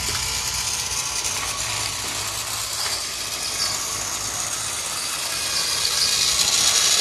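Battery-powered toy Thomas trains running on plastic track: the small motor and gears whirring steadily, getting louder over the last couple of seconds as the trains come closer.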